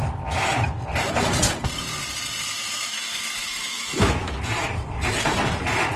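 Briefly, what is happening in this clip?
Ford Model T's electric starter cranking the cold four-cylinder engine slowly.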